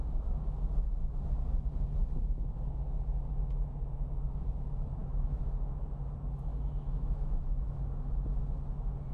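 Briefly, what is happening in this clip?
The 7.2-litre Chrysler 440 V8 of a 1974 Jensen Interceptor Mk3, fuel-injected, running at a steady engine speed with a deep, even throb, heard from inside the car along with road and tyre noise.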